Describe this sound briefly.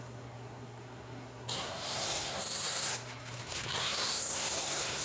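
Slip solution hissing from a sprayer onto window tint film on a clear board, in two long stretches.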